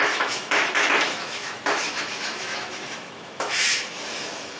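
Scratchy writing strokes, several short quick ones in a row and then a longer stroke, as words are written out by hand.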